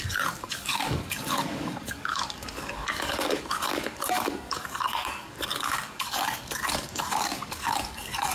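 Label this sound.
ice chewing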